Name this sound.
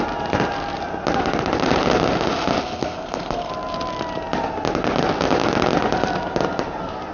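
fireworks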